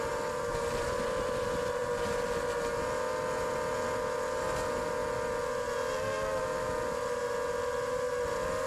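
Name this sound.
drone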